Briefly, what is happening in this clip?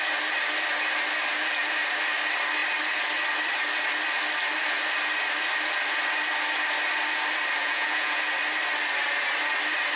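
A few clicks and knocks as the cup is fitted onto a NutriBullet blender base.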